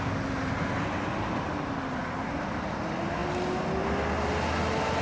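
Highway traffic noise: a steady rush of passing vehicles, with one engine's hum dipping and then rising slowly in pitch from about two seconds in.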